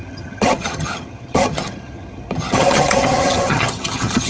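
Ricoh inkjet printer printing a test page: two short mechanism noises about a second apart, then a longer steady run with a motor hum in it as the printed page feeds out.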